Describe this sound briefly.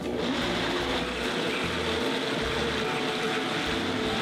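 High-powered countertop blender running steadily as it purées thick romesco sauce, with a tamper pushed down into the jar.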